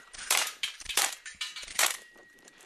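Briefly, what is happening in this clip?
Gunshots fired in quick succession at steel targets.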